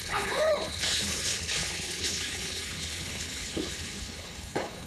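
A child's brief wordless exclamation, rising and falling in pitch, about half a second in, followed by faint hiss and low background noise.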